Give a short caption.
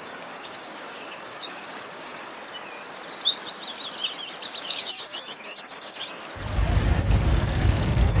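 Several songbirds singing at once: high chirps and whistles over and over.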